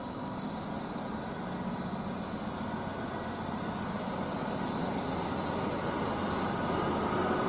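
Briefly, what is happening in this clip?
A train running past on the rails with steady wheel and rail noise that swells and eases.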